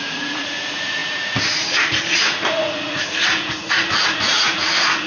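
Numatic Henry Micro vacuum cleaner switched on, its motor spinning up with a rising whine and then running steadily, working again after repair. From about one and a half seconds in, a series of short rushing noises sounds over the motor.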